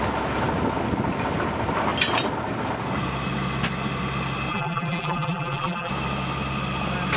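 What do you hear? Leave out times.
A heavy engine running steadily.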